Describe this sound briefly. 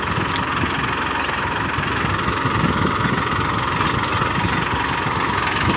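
Tractor diesel engine running steadily under load as it pulls a groundnut digger through a peanut field, with a dense low chugging.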